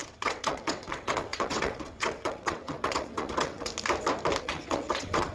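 A group clapping their hands in quick succession, about five claps a second, mixed with stamping dance steps on the stage floor.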